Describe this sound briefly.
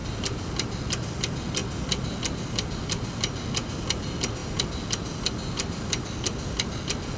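Brass mechanical clock movement ticking steadily, its escapement giving short, evenly spaced ticks over a steady low background noise.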